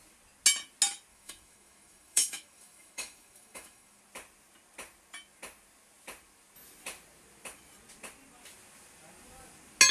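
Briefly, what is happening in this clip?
Steel rods and tools clinking and knocking against each other and the steel anvil block as they are picked up and set down: scattered, irregular metallic strikes.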